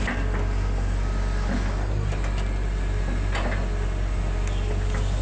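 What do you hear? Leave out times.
Hitachi hydraulic excavator working, its diesel engine giving a steady low hum while the bucket handles wet mud, with frequent irregular knocks, clunks and rattles from the machine and bucket.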